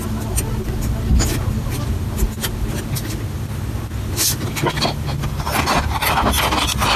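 Felt-tip Sharpie marker drawing on a clear plastic sheet: short scratching strokes, faint at first, then a denser, louder run of strokes in the last few seconds.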